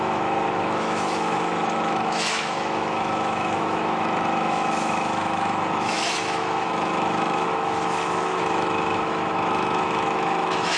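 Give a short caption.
Hydraulic metal scrap baling press running: a steady hum from its motor and hydraulic pump.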